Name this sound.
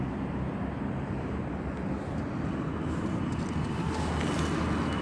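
vehicle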